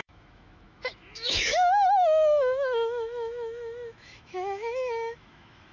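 A sharp sneeze about a second in, followed at once by a long wavering sung note that slides down and holds, then a shorter rising note near the end.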